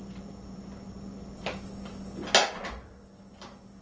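A low steady hum, then a click, and about two and a half seconds in a sharper knock at which the hum cuts off, followed by two fainter clicks.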